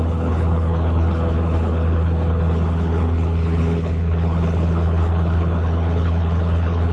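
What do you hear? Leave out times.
Cessna 172's engine and propeller droning steadily, heard inside the cabin.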